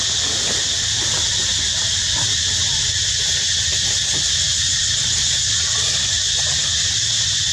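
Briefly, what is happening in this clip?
Steady, high-pitched chorus of insects, unbroken throughout, over a low background rumble.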